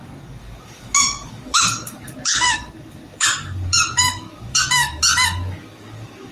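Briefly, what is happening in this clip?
Rubber squeaky dog toy squeaking in short, sharp, high-pitched squeaks.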